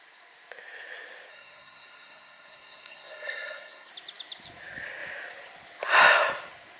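A hiker breathing, with soft breaths and then one loud sigh about six seconds in. Two short runs of faint, rapid, high chirping come near the start and about three and a half seconds in.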